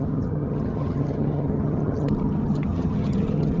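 Steady low engine drone, an even hum that holds without rising or falling, with one faint click a little past halfway.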